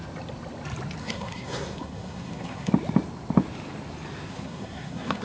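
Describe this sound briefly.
A person wading through shallow marsh water and reeds: sloshing steps.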